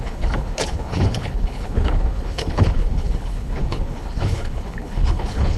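Wind rumbling on the microphone aboard a small boat on choppy sea, with irregular short knocks throughout.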